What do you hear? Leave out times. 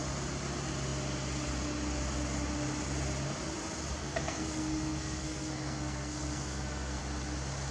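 Diesel engine of a Caterpillar mini excavator running steadily under load as it digs.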